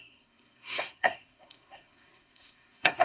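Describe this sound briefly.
Hand-spiking a paper cylinder firework shell: the spiking string is pulled taut and worked over the casing, with irregular short clinks, taps and scrapes, some briefly ringing. A low steady hum runs underneath.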